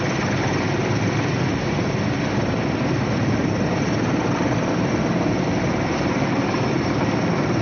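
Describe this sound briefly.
Sikorsky S-64 Skycrane heavy-lift helicopter hovering low overhead: a steady, loud rush of rotor and turbine noise with a thin high whine over it.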